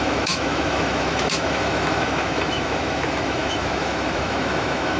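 Two sharp clicks about a second apart from a 1/2-inch, 40–200 N·m click-type torque wrench breaking over on a torque tester, each click the sign that the wrench has reached its set torque. A steady fan hum runs underneath.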